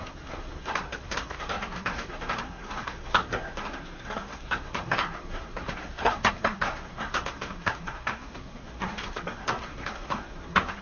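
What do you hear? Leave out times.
Irregular short rustles and light taps of hair being combed and handled with a plastic comb, over faint bird cooing in the background.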